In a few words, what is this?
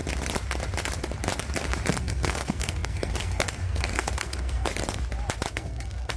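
fireworks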